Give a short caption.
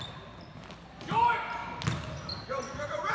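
Basketball being dribbled on a hardwood gym floor, thumps coming in runs.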